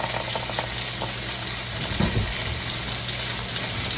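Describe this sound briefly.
Cubes of tofu sizzling as they fry in hot oil in a nonstick wok, with a spatula scraping and turning them now and then.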